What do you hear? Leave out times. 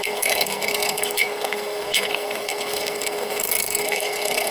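Small clicks and light metallic clinks of wires and terminal hardware being handled in a three-phase electric motor's terminal box.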